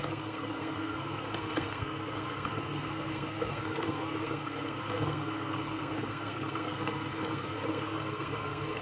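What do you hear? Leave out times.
Electric stand mixer running steadily, its beater churning creamed butter, sugar and a just-added egg in a steel bowl.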